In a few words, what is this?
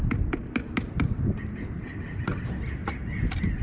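hatchet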